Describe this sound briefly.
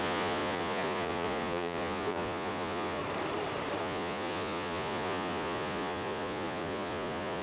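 Surf and rushing water, with the engine of a wooden fishing boat running as it passes close through the channel.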